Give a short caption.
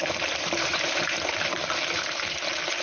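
Chinese cabbage rolls stuffed with ground chicken frying in hot oil in a wok.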